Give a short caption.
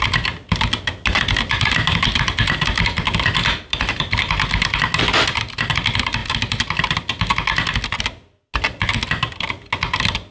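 Typing on a custom 60% mechanical keyboard with Zealios 67g tactile switches, an aluminium case and plate, and SA-profile keycaps.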